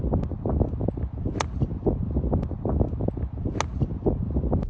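Golf club striking the ball: two sharp impact clicks, about one and a half seconds in and again about two seconds later, over a low rumble.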